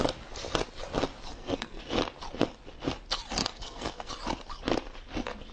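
Biting into and chewing a block of frozen jelly, close to the microphone: a quick run of sharp, crackling crunches, several a second, as the icy jelly breaks between the teeth.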